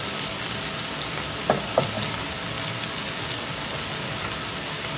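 Burger patties frying in a cast iron skillet: a steady sizzle with fine crackling. Two short sharp sounds come close together about two seconds in.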